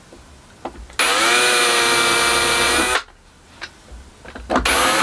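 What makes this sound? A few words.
cordless drill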